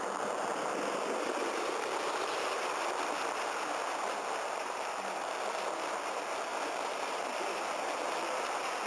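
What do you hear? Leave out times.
Model railway trains running on the layout's track: a steady rolling rush of wheels on rail and motor noise.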